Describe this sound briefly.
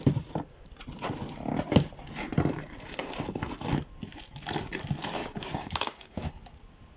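Cardboard shipping box torn open by hand: paper, packing tape and plastic wrap ripping and crinkling in quick rips for most of the time.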